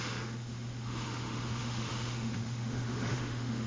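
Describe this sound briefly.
A steady low hum at one pitch, slowly growing louder.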